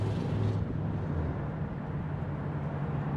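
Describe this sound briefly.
Motor vehicle engine running steadily with road traffic noise.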